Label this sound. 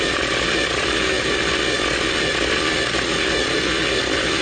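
motor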